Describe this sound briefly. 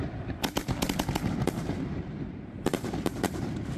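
Aerial fireworks bursting overhead: a dozen or so sharp bangs in quick clusters.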